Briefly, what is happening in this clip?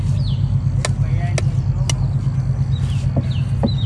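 Metal serving spoon clinking a few times against a steel cooking pot and plate as biryani is dished out, with birds giving short falling chirps over a steady low hum.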